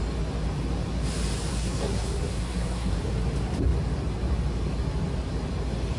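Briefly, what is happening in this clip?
Hankyu train car's wood-grain double sliding doors closing.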